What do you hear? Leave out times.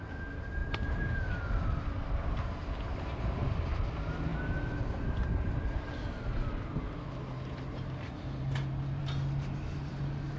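A siren wailing, its pitch slowly rising and falling again and again, over a steady low rumble.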